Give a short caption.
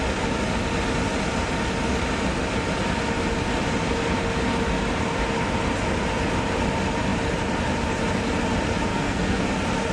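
A car driving at steady speed through a road tunnel: continuous tyre and engine rumble with a constant droning hum underneath.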